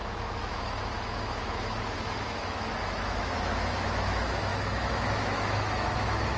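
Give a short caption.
Diesel engines of a three-unit Siemens Desiro DMU train running with a steady low hum as the train pulls away.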